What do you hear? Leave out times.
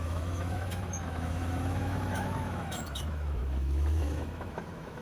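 CAT D6R XL bulldozer's diesel engine working a blade load, its pitch and loudness rising and falling as the load changes, with a few short knocks.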